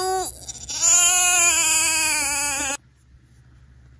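Crying in a baby's voice: a short wavering cry, then a long, steady, high-pitched wail that cuts off suddenly after about three seconds.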